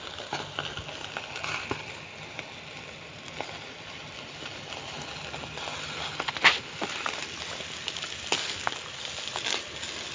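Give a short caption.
Meat in wire grill baskets sizzling over a charcoal grill, with scattered crackles and pops from the hot coals.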